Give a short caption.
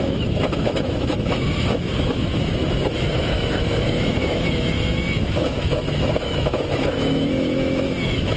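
Rally-prepared Vauxhall Nova 1.4SR engine on motorcycle carburettors at full effort, revs climbing and dropping back again and again through gear changes, over a steady hiss of tyres on loose gravel.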